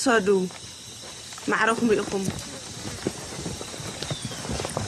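A voice speaking two short phrases in the first half, followed by a few scattered light knocks and clicks.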